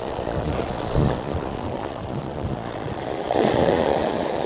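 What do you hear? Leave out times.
Sea waves surging and washing over shoreline rocks, with gusty wind buffeting the microphone.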